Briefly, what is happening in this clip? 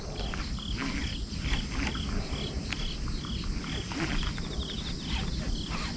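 Insects chirping in a steady chorus.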